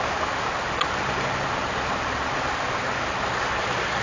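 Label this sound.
creek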